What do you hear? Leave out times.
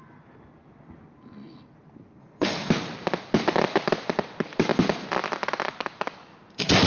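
Aerial fireworks shells bursting overhead.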